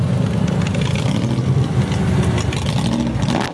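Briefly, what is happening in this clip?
Classic cars and hot rods driving past one after another, their engines running loud and revving up several times as each pulls by.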